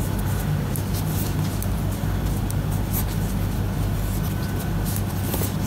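Metal knitting needles working fabric-strip yarn: faint, irregular small clicks of the needles with scratchy rubbing of the yarn as stitches are made.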